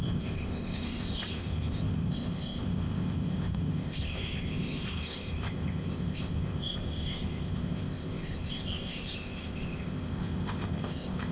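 Steady low hum of air-conditioner outdoor units running, with small birds chirping on and off.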